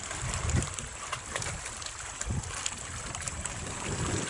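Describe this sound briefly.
Water lapping and trickling around a kayak on open water.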